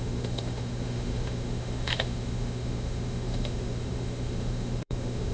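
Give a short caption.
A steady low electrical hum and hiss.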